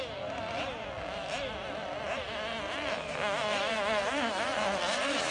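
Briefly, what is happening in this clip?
Engines of several radio-controlled racing boats buzzing at speed, their pitches wavering up and down against one another.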